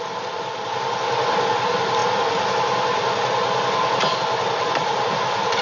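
A vehicle engine running: a steady hum with several held tones that gets louder about a second in.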